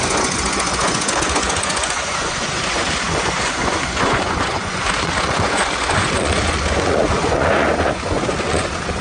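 Wind rushing over the microphone of a moving motorcycle, with steady road and traffic noise underneath.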